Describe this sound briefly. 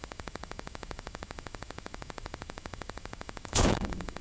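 Small battery-powered carry-case air compressor running hard with a rapid, even chatter, loud and harsh through a cheap webcam microphone.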